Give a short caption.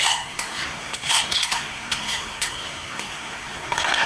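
Crab pieces sizzling in sauce in a wok while a metal spatula stirs them, with irregular scrapes and clinks of the spatula against the wok over a steady frying hiss.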